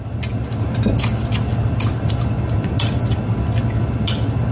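A man chewing a mouthful of rice and sausage close to the microphone: scattered short mouth clicks and smacks over a steady low hum.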